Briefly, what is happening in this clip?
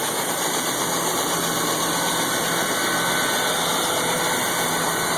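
Tractor-powered grain-handling machinery running steadily while conveying winter wheat: a Sakundiak grain auger and a grain vac, heard as a continuous mix of engine hum and rushing noise.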